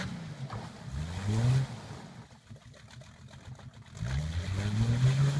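1997 Jeep Grand Cherokee ZJ's engine revving in three rising surges, the last and longest from just past the middle, as the bogged-down Jeep tries to drive out of a mud hole.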